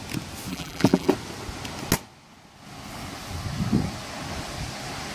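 Circuit-breaker toggle clicking as it is switched on, sending current through a thin test wire: a quick run of three clicks, then one sharp click.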